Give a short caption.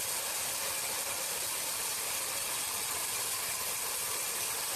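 Horizontal band sawmill running, its blade cutting lengthwise through a large log with a steady, noisy hiss.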